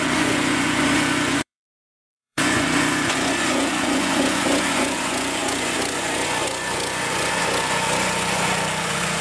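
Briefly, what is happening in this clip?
Small engine of a TR120 walk-behind mini rice reaper running steadily while it cuts standing rice.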